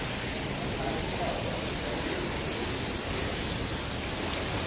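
Steady rush of churning water in a jacuzzi pool, with faint voices underneath.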